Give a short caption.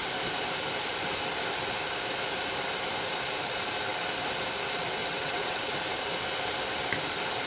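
Steady background hiss with a few faint, isolated ticks.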